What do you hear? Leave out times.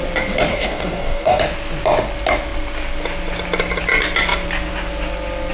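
A spoon clinking and scraping in a metal can.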